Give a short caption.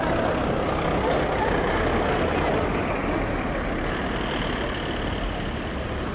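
A motor vehicle running nearby.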